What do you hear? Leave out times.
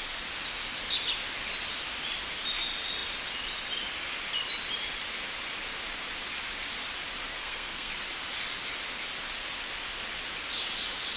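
Many small birds chirping and twittering in quick short calls and trills, over a faint steady hiss.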